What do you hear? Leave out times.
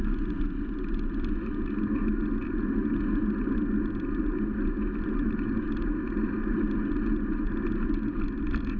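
Steady wind and road noise on a handlebar-mounted camera while riding a knobby-tyred bicycle along a paved road: an unbroken rush and rumble with no let-up.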